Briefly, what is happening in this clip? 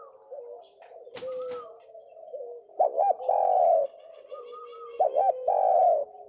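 Spotted dove (tekukur) cooing.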